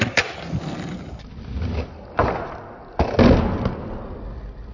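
Skateboard wheels rolling on concrete, broken by sharp clacks of the board's deck and wheels hitting the ground. There are a couple of quick clacks right at the start, another about two and a half seconds in, and the loudest about three and a half seconds in.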